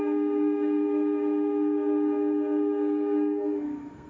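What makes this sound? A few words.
train horn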